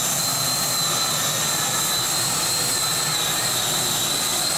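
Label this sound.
gas turbine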